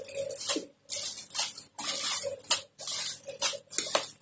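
Irregular light taps, clicks and rustles from hands handling things on a wooden tabletop, about two a second.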